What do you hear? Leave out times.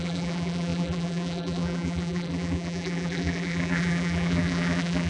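Road traffic running steadily through a railway level crossing.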